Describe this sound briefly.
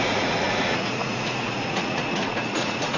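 Diesel power car of a High Speed Train running and pulling out.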